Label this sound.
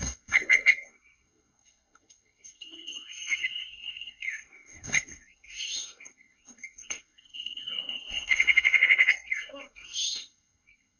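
bulbul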